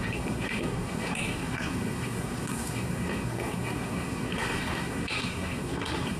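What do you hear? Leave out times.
Metal fork clinking and scraping against a ceramic plate while food is eaten, with about a dozen irregular sharp clicks and some chewing between them.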